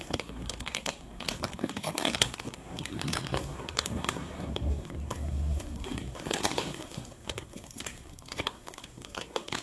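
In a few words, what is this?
plastic packaging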